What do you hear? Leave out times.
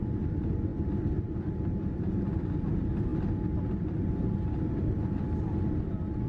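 Cabin noise of a Boeing 787-9 rolling on the ground after landing: a steady low rumble of engines and airframe.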